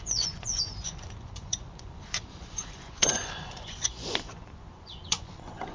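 Socket wrench and extension bar clicking and tapping on the motorcycle's rear sprocket nuts as they are fitted: scattered metallic clicks, with one sharp ringing metal clink about two and a half seconds in. Birds chirp briefly near the start.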